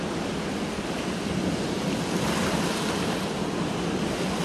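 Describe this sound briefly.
Sea surf breaking on a sandy beach: a steady rushing wash of waves.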